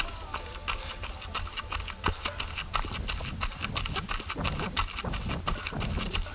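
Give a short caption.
A trail runner's footsteps on a dirt path strewn with dry leaves, a steady rhythm of foot strikes.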